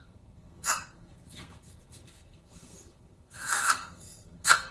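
Notched steel trowel scraping and combing tile mastic onto the back of a subway tile: a series of short scraping strokes, with a longer, louder stroke about four seconds in followed by a sharp one.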